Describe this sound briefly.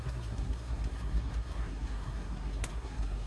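A car engine running steadily at idle as the tyre creeps forward, with scattered sharp clicks and cracks from plastic clogs and a plastic bottle being crushed under the tyre.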